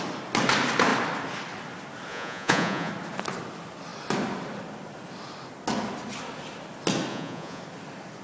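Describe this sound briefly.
Boxing gloves landing punches in sparring.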